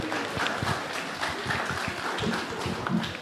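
Audience applauding: a steady spatter of many hand claps that dies away at the end.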